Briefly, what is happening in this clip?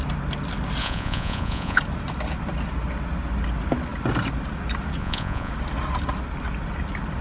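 Steady low hum of a car running, heard from inside its cabin, with faint chewing and small crinkles of a paper packet being handled.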